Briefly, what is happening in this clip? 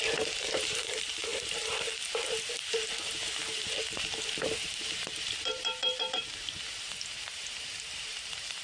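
Chopped onions and green peppers sizzling in oil in a frying pan over a wood fire, with wooden sticks stirring and clicking against the pan.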